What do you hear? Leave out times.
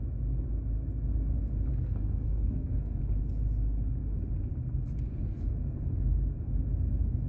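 Steady low rumble of a car's engine and tyres heard from inside the cabin while it drives at low speed.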